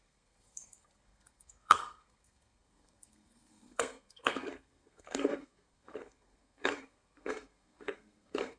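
Chalk eaten close up: one sharp crunching bite into a stick of dry chalk dipped in wet chalk paste about one and a half seconds in, then crunchy chewing, about two crunches a second, from about halfway on.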